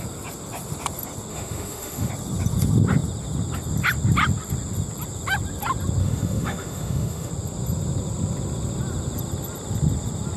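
A dog gives a few short, sharp barks in the middle, over uneven low rumbling on the microphone.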